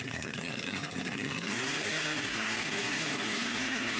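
Mud-bog racing buggy's engine running steadily, then revving up sharply about a third of the way in and holding high revs as the buggy launches down the mud pit.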